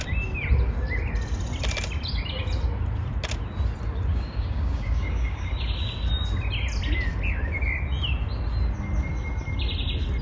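Small birds chirping on and off over a steady low rumble, with a few sharp clicks.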